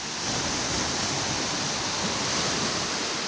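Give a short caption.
Sea surf washing against a breakwater of concrete tetrapods.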